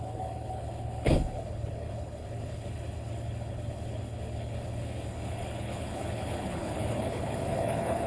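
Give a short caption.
Car engine idling steadily while the car stands still.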